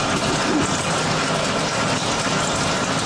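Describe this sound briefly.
Steady rushing sound like running water, played as the dance's soundtrack.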